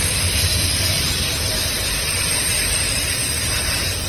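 Norfolk Southern manifest freight train's cars rolling past close by, a steady low rumble of wheels on the rails.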